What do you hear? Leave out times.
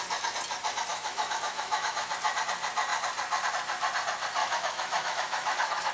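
HO-scale model steam locomotive and its train running along the track: a steady mechanical running noise with fine rapid ticking.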